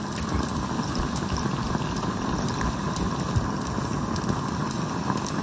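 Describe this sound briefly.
Regner Lumberjack live-steam locomotive running with its train: a steady hiss of steam.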